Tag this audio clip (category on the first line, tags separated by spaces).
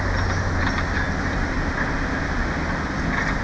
Soundscapes > Nature
soundscape data-to-sound alice-holt-forest nature weather-data artistic-intervention phenological-recording raspberry-pi sound-installation natural-soundscape modified-soundscape field-recording Dendrophone